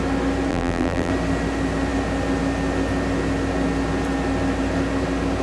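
Steady machine hum with a constant low tone and no distinct knocks or clicks.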